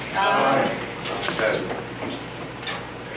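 Indistinct voices in a meeting room, loudest as one drawn-out voice about half a second in, with a few sharp clicks.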